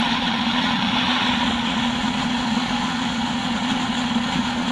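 Steady background hiss with a low, even hum underneath and no distinct events: room tone of the recording.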